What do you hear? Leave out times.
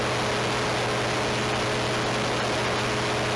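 Engine of a light powered aircraft droning steadily at constant speed in flight, over a constant rush of air noise.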